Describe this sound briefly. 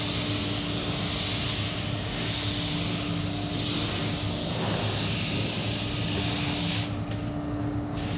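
Compressed-air spray gun hissing steadily as it lays the final, slightly heavier coat of Lechler Green Tech primer-filler on a car fender, with a steady low hum underneath.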